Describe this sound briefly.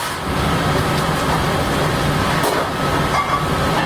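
Steady machinery hum with a thin constant whine, over indistinct background voices, broken a few times by short clinks or clatters.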